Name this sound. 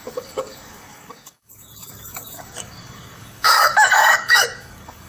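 rooster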